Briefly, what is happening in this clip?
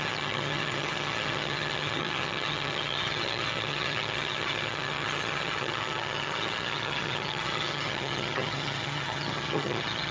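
Opel Cascada's powered fabric roof folding open: a steady motor hum.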